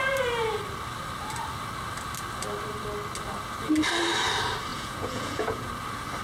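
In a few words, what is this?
animal call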